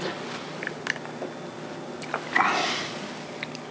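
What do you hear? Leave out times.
A hit on a vape freshly dripped with e-liquid.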